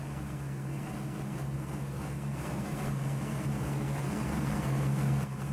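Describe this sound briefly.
Steady low roar of a commercial gas range burner heating a lidded wok of coarse salt.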